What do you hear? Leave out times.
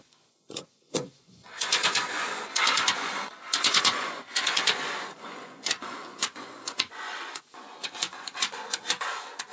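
Small magnetic balls clicking and snapping together as rows of them are laid down and pressed into place.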